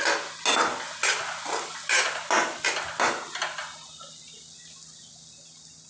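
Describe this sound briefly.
Metal spoon scraping and clinking against a steel kadhai as semolina is stirred and roasted in hot ghee: a soft hiss as the semolina goes in.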